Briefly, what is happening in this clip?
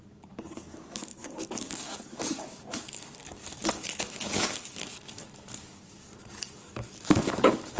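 Scissors cutting and tearing through the plastic shrink wrap on a boxed router, with the film crinkling as it is pulled away.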